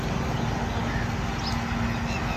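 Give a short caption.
A motor's steady hum.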